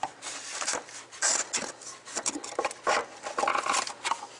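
Irregular clicks and short scrapes as the oil filter housing cap on a 2.4 Ecotec engine is unscrewed and worked free by hand.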